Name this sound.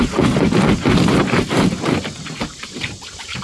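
puppy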